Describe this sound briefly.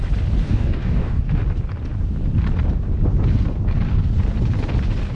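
Heavy wind buffeting on an action camera's microphone while a mountain bike rides fast downhill over snow and grass, a continuous low rumble that swells and eases, mixed with the bike's riding noise.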